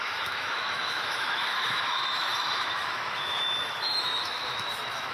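Gymnasium din during a volleyball game: a steady, echoing hubbub with short high squeaks like sneakers on the court floor and the thump of the ball.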